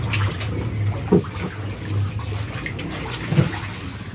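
Water sloshing and splashing in an inflatable pool as children move about in it, with two louder splashes about a second and a half and three and a half seconds in.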